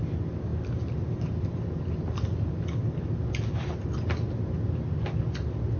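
Close-miked chewing and mouth sounds of someone eating oysters, with scattered wet clicks and smacks over a steady low hum.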